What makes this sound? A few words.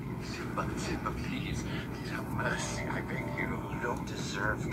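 voice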